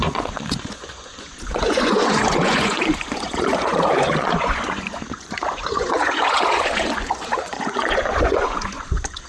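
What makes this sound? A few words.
kayak water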